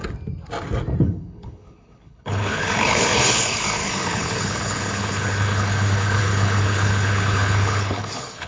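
Handling knocks and rustles as the bamboo is set against the saw fence, then an electric miter saw starts abruptly about two and a half seconds in and its toothed blade cuts through the fibrous root mass at the base of a green bamboo culm for about six seconds. Near the end the sound drops and fades as the blade runs down.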